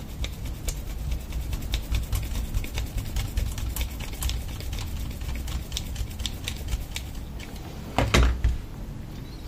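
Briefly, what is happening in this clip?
Hand screwdriver driving the screws of the metal bracket on an HP Color LaserJet CP3525 fuser unit: scattered light clicks and ticks.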